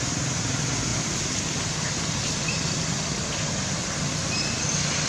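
Steady low rumble and hiss of outdoor background noise, with a few faint short chirps.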